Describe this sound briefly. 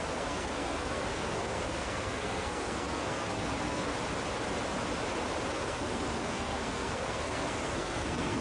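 Steady rush of wind and sea noise from the deck of a moving ferry.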